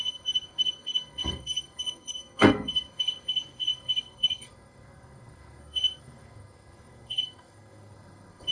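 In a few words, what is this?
phone beep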